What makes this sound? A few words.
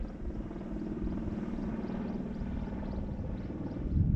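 engine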